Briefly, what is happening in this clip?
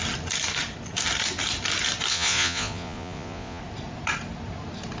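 Hand food-preparation noises.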